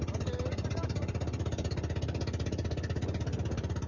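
Outrigger fishing boat's engine running hard with a rapid, even beat. It comes up sharply just after the start and eases off at the very end.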